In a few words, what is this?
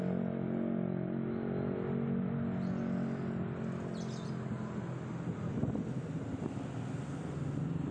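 engine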